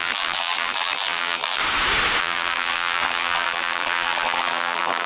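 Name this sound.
jet airliner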